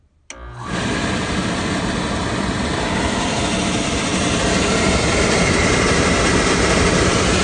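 Beckett oil burner's motor starting suddenly and running, its blower fan giving a steady whirring rush of air that grows slightly louder. The burner is running dry, with no oil reaching the nozzle and no flame.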